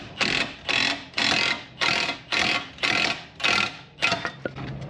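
Wrench driving the forcing screw of a Snap-on ball joint press to push out a ball joint: about ten short rattling bursts, roughly two a second, stopping a little before the end.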